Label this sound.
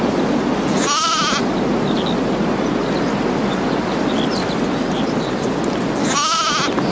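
lamb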